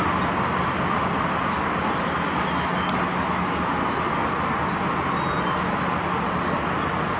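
Steady low engine-like hum with a constant hiss, unchanging throughout, and a few faint short high chirps now and then.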